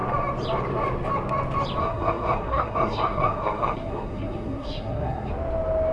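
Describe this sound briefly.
Chickens clucking, faint.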